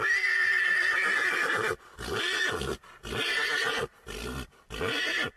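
An animal calling: one long, loud call of nearly two seconds, then five shorter calls in quick succession with brief gaps between them.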